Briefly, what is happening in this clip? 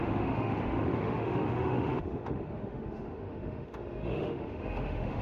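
Mercedes-Benz Unimog truck running as it drives over rough, grassy ground, heard from its open cargo bed.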